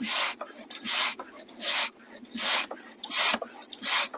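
Hand-pumped vacuum fluid extractor being pumped, a short hiss on each stroke about every three-quarters of a second, six strokes in all. The strokes build vacuum in the canister to draw oil up through the suction hose.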